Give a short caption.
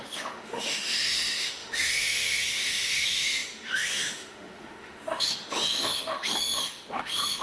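Piglets squealing as they are caught and handled for injections: loud, high-pitched squeals.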